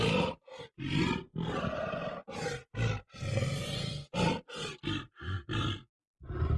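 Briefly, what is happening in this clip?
Gorilla grunting: a quick run of short, deep guttural grunts and roars, broken by brief pauses a few times.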